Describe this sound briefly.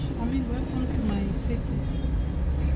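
Steady engine and road rumble of a car moving slowly through city traffic, heard from inside the car, with voices talking in the background.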